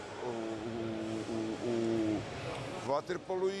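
A man's voice drawing out a long hesitation sound held on one pitch for about two seconds, then carrying on speaking near the end.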